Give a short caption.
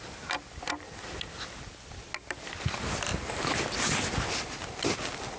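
A series of sharp metallic clicks and clacks from a Springfield Trapdoor Model 1884 rifle's breech being worked by hand for a reload: the thumb lever raising the trapdoor, the spent .45-70 case ejecting, a fresh cartridge going in, the door closing and the hammer being cocked.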